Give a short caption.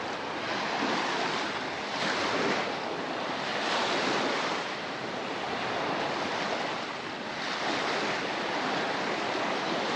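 Baltic Sea surf breaking on a beach.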